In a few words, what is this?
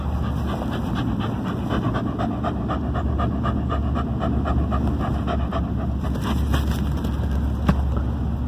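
dog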